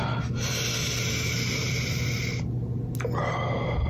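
A man breathing out hard through his open mouth against the burn of scorpion and Carolina Reaper pepper sauce. There is one long exhale of about two seconds that stops abruptly, then a shorter breath near the end.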